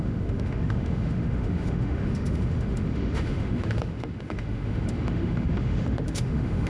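Metal carabiner clicking as a tarp guy line is clipped onto a tent peg: two sharp clicks close together about halfway through, and one more later, over a steady low rumble.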